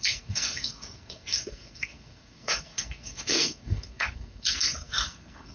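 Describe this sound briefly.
Close-up eating sounds.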